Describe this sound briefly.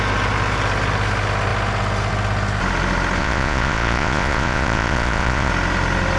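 John Deere 2038R compact tractor's three-cylinder diesel engine running steadily while it pushes snow with a rear box blade; the engine note shifts several times with load and throttle.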